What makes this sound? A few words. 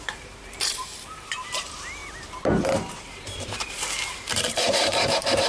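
rubbing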